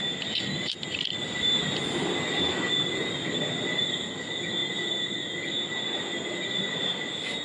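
Night insects, crickets, trilling steadily in a high, unbroken chorus over a low background noise. About half a second in, three sharp clicks stand out above it.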